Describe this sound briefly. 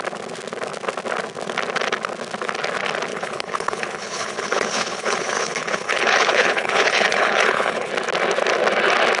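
Boeing 737-800's CFM56-7B turbofan engines at take-off thrust as the airliner climbs away after lift-off.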